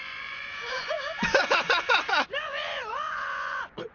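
A young woman's voice from the anime soundtrack speaking in strained, high-pitched, wavering phrases, over a steady high tone that fades out in the first second.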